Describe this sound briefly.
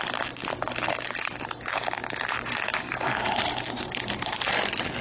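Trading card packs' foil wrappers being torn open and crinkled by hand, in bursts of rustling with short pauses between packs; the wrappers are hard to open.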